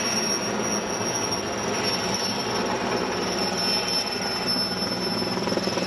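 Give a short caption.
Erickson S-64 Air-Crane helicopter flying low overhead: its rotors and turbines make a loud, steady noise, with a high turbine whine that drifts slowly lower in pitch.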